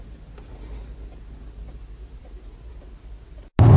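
A faint low hum, close to silence. Near the end it switches suddenly to the loud low rumble of road noise inside a moving car's cabin.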